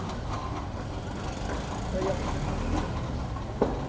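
Street noise with a steady low rumble of traffic and scattered indistinct voices, and one sharp click shortly before the end.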